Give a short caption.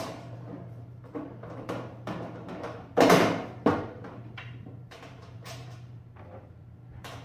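Small metal clicks and knocks of bolts and washers being fitted by hand into a stainless steel patio heater reflector, irregular and of varying strength.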